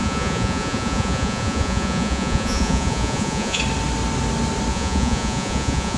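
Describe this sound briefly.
Steady mechanical hum with a thin steady whine. A few faint clicks come through as a hand tool pries wheel weights off the rim of a motorcycle wheel on a tire machine.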